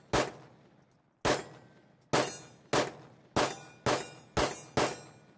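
A Sig Sauer P365 .380 ACP pistol firing about nine shots in quick succession, spaced half a second to a second apart, each a sharp crack with a short echo.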